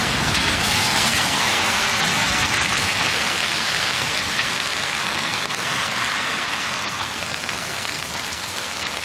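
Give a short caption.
Heavy rain downpour.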